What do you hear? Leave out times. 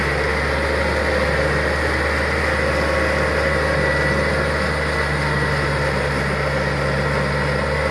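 Yanmar EF454T tractor's diesel engine running steadily while it pulls a rotary tiller.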